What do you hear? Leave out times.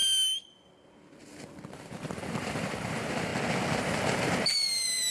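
Keller ground fountain firework going off.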